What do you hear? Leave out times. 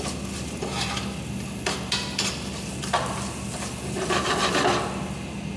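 A metal slotted spoon stirs and scrapes arborio rice around a stainless steel skillet as the rice sautés in oil, with irregular scrapes and a few sharper clinks of spoon against pan.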